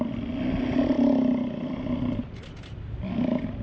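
American bison bellowing: one long, deep roar of about two and a half seconds, then a shorter one about three seconds in.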